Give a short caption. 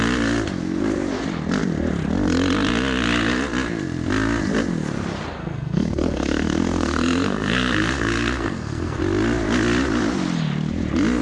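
Kawasaki racing dirt bike's single-cylinder four-stroke engine ridden hard, revving up and dropping back over and over as it is shifted through the gears, easing off the throttle briefly a few times. Heard close from the rider's helmet, with wind noise and rattling over rough ground.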